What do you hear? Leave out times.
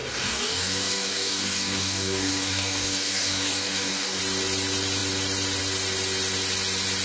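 Corded electric drill running steadily at full speed, a Miranda 9.5 mm HSS bit boring into a wooden door panel.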